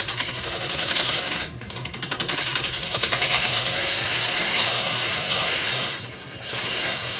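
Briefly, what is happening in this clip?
Wood lathe spinning a walnut bowl.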